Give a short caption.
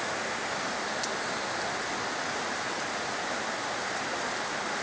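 Rain falling steadily.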